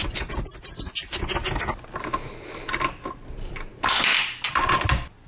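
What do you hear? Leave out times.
Ratchet wrench clicking in quick runs as the 13 mm nuts holding a clutch master cylinder to the firewall are worked loose, with scattered metal clinks and knocks of tools.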